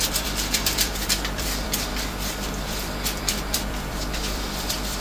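Glue brush spreading a thin layer of glue across a shoe sole: faint, quick scratchy brush strokes, several a second, coming irregularly.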